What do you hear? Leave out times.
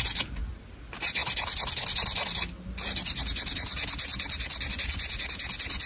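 Abrasive rubbing on a plastic model part in quick back-and-forth strokes, as when sanding or filing down plastic.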